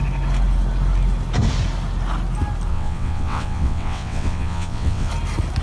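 Horse's hooves striking a sand arena surface during a show-jumping round, with one heavy thud about one and a half seconds in as the horse lands over a fence, followed by irregular softer hoofbeats.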